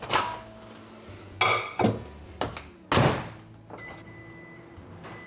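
Over-the-range microwave oven in use: its door and the glass cup clunk in several knocks, the door shutting with a loud thunk about two and a half seconds in. Then a low steady hum starts and the microwave beeps three long, even beeps about a second apart.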